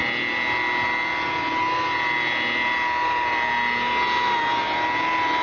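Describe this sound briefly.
Electric rotary polisher running steadily with a high whine while its pad buffs polishing compound into a car's painted bonnet; the pitch wavers slightly now and then as the tool is pressed and moved.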